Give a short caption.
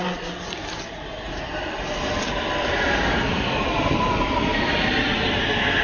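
Oslo Metro train pulling into an underground station: the whine of its electric traction drive falls in pitch as it brakes to a stop.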